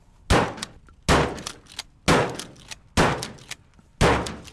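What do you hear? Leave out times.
Gunfire into a burning pickup truck.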